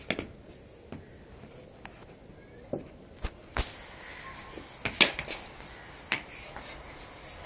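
Scattered sharp knocks and taps at irregular intervals over a faint hiss, the loudest a pair about four and a half seconds in.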